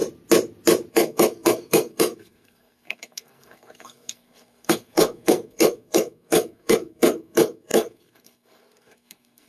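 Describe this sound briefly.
Metal-on-metal blows: a pipe wrench used as a hammer striking a brass ball valve to tap it down onto the pipe.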